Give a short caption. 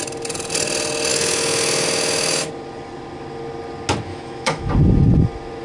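A turning tool cutting into a large spinning wooden disc on a wood lathe, shaping a decorative bead.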